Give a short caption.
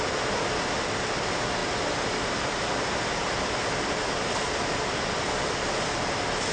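Steady interior drone of a city transit bus standing at a stop: the engine idling under the constant rush of the bus's air conditioning, with a faint steady hum running through it.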